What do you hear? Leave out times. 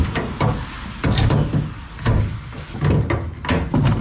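Hand rivet gun setting rivets into aluminum braces: a long series of sharp clacks and snaps as the handles are squeezed and the mandrels break off.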